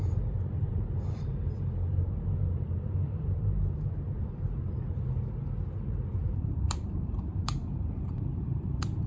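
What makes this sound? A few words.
scissors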